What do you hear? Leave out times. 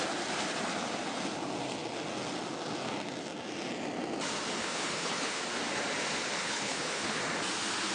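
AV-8B Harrier's Rolls-Royce Pegasus turbofan running at high thrust for a vertical takeoff and hover: loud, steady jet noise.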